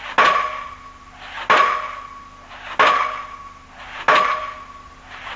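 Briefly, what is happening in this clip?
Diesel pile hammer on a crane's leader driving a precast concrete pile.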